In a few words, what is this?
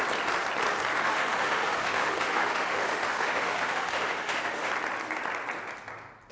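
audience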